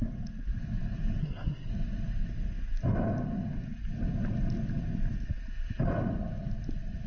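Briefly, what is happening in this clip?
Steady low underwater rumble of water moving against a diver's camera housing, broken by three sharp knocks spread through it.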